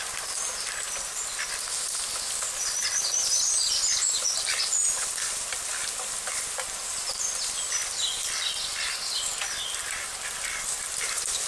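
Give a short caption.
White domestic ducks calling faintly with short quacks, in several bouts of rapid calls.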